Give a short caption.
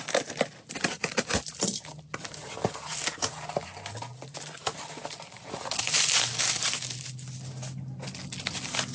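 Clear plastic wrap and packing tape being slit, torn and peeled off a cardboard parcel: irregular crinkling and rustling with scattered sharp cracks, and a longer stretch of tearing late on as the box is opened.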